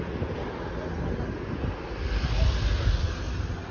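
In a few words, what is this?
wind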